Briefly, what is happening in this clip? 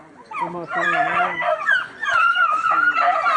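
A small pack of beagle hounds (13-inch females) giving tongue as they run a rabbit's trail, several voices baying and yipping over one another.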